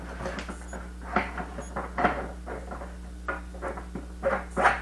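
Irregular light clicks, taps and rustles of hands handling a plastic antenna housing and its plastic packaging tray, with the loudest knocks near the end.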